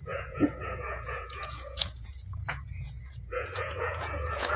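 Close-miked chewing and slurping of chow mein noodles eaten by hand, with irregular wet mouth noises and a few sharp clicks. A steady high-pitched whine runs underneath.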